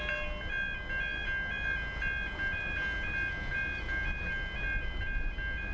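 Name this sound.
crossing bell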